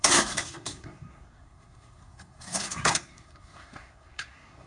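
Loose scrap clattering twice as it is handled, the two clatters about two and a half seconds apart, with a light knock near the end.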